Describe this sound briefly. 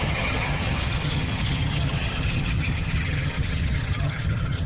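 Wind buffeting the microphone.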